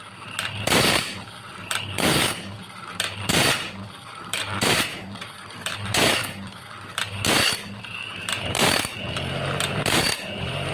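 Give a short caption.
Homemade automatic band-saw-blade sharpener at work. Its electric grinding wheel whines steadily as it grinds each tooth, and the feed arm clicks regularly as it steps the blade on tooth by tooth.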